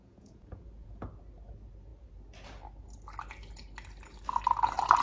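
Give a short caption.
Tea being poured from a cast-iron teapot into a ceramic mug.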